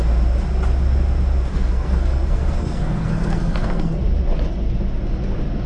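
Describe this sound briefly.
Scania bus under way, its diesel engine and road noise running steadily, with a few light clicks.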